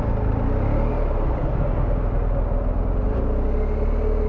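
BMW R1250GS Rallye's boxer-twin engine running at low speed in slow traffic, its pitch rising and falling slightly as the throttle is fed, over a steady rumble of the traffic alongside.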